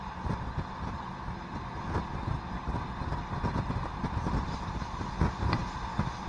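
ALn668 diesel railcar running along the line, heard on board: a steady engine drone and wheel-on-rail rumble, with two faint sharp clicks, one about two seconds in and one about five and a half seconds in.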